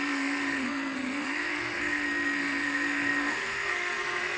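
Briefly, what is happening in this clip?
FPV quadcopter's electric motors and propellers whining up close.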